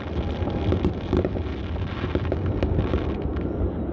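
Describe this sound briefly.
Fireworks display in a continuous barrage.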